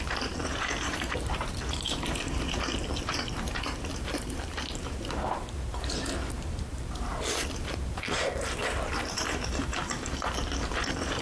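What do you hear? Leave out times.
Close-miked mukbang eating: wet chewing of mouthfuls of braised aged kimchi, pork rib meat and rice, with soft crunches and the light click of chopsticks on the dishes.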